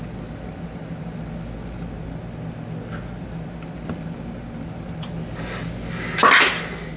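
A steel tape measure's blade retracting into its case in one short, loud rattling zip about two-thirds of the way in, over a steady low room hum.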